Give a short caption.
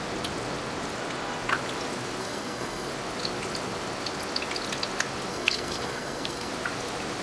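Hot oil sizzling steadily as batter-coated green chillies (mirchi bajji) deep-fry in a small pan, with scattered crackles and a few sharper pops.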